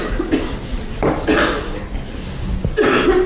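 Three short coughs, the loudest near the end.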